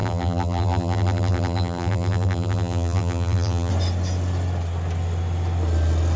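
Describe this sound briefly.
Caterpillar D6D crawler bulldozer's six-cylinder diesel engine running under the operator's control as the dozer moves over the dirt.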